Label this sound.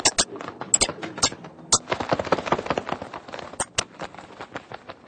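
clicks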